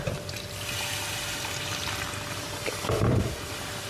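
Water poured from a glass kettle into a steel pan of frying spiced mango pieces, splashing and sizzling steadily. One short knock about three seconds in, the loudest sound.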